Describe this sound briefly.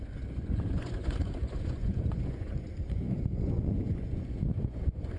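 Mountain bike descending a rocky dirt trail: wind rumbling on the microphone, tyres crunching over gravel and stones, and the bike rattling with frequent knocks.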